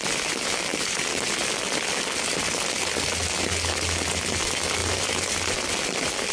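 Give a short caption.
Steady rain falling on a surface, a continuous hiss with many individual drop hits.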